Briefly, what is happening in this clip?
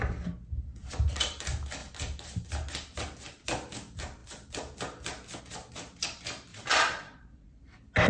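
A tarot deck being shuffled by hand: cards slapping and sliding against each other in irregular bursts.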